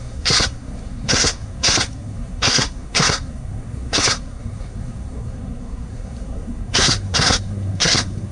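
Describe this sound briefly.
Krytac MK2 CRB airsoft electric rifle firing single shots.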